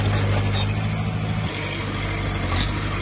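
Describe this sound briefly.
Diesel engine of a Komatsu D20P bulldozer running steadily, its level shifting a few times.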